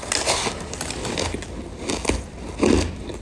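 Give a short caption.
Close-up crunching of a chunk of frozen buckwheat ice being bitten and chewed.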